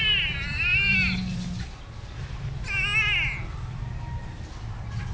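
A domestic cat crying with two long, wavering meows: one at the start lasting about a second and a half, and a shorter one about three seconds in.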